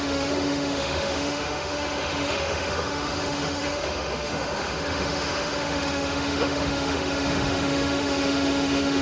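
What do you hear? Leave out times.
Liebherr 746 crawler dozer working, its engine running steadily with a constant humming tone over a dense mechanical noise.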